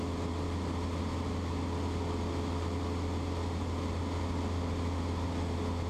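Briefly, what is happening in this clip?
Cessna 152's four-cylinder Lycoming engine and propeller droning steadily at cruise power, heard from inside the cabin.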